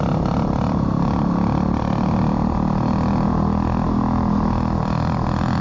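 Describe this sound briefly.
Small dirt bike engine running as it is ridden, its pitch rising and falling as the throttle is opened and closed.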